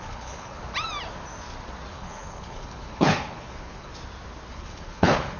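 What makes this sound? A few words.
knocks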